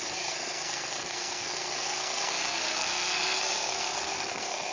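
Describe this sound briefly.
Motorcycle engine running under way, heard from the bike itself with wind rush, the recording harsh from a camera level set too high. The engine note climbs slowly for long stretches.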